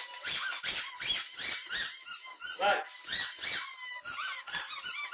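Dogs chewing squeaky toys, giving a rapid string of short, high squeaks, several a second.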